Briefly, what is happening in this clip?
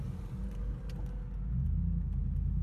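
Car engine and road noise heard from inside the cabin.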